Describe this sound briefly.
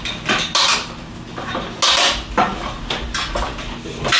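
Hard plastic parts knocking and clicking together as a long tube is worked into the base of a 4moms baby product: a scatter of sharp clacks.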